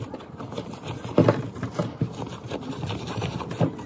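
Hands rolling up a sheet of soft yeast dough spread with cinnamon sugar on a wooden table: faint sticky pats and small peeling, scraping noises, with a couple of louder taps about one and a half seconds in and near the end.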